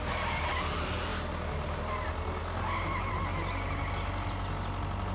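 Small electric motor of a toy DIY tractor running steadily as it pulls a loaded trailer through mud, with a high wavering tone coming and going over the low hum.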